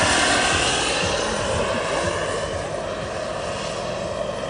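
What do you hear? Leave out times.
Radio-controlled scale model Eurocopter EC 120 helicopter in flight, its rotor and drive whining in a stack of high tones.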